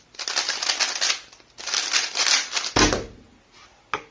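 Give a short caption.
A 3x3 speedcube turned very fast.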